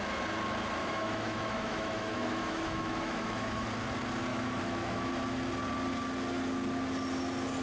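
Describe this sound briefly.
Class 66 diesel locomotive's two-stroke V12 engine running under power as it hauls a container freight train past, its engine note rising slightly.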